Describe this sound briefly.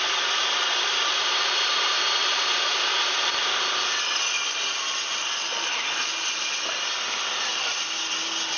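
Portable table saw running with its high motor whine while ripping through a sheet of plywood, the blade cutting steadily.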